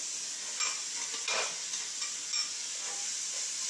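Chopped vegetables sizzling as they sauté in hot olive oil in a metal pot while being tipped in and stirred. Three sharp knocks against the pot come in the first half, the loudest about one and a half seconds in.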